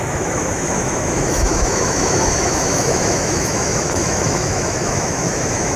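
Steady outdoor background noise: an even rushing hiss with a constant high-pitched band above it and a few faint ticks.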